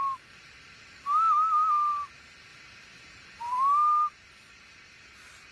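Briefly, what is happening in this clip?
A person whistling a short tune in seven brief phrases, a clear pure whistle that bends up and down, over a steady faint background hiss.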